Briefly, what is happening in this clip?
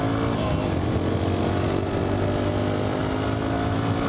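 A 2009 Q-Link XF200 supermoto's single-cylinder engine pulling away and accelerating through the gears.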